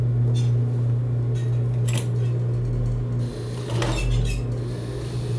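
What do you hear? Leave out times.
Industrial sewing machine stitching through a thick, folded denim seam, its motor humming steadily throughout.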